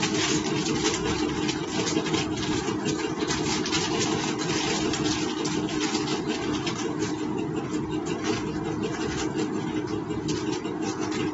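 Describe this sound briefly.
A steady, engine-like mechanical hum, with intermittent crinkling and rustling of plastic sachet strips being handled.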